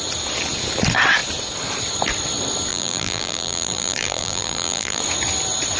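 Insects droning steadily at a high pitch, with footsteps crunching on dry leaves and twigs, about one step a second and a louder crunch about a second in.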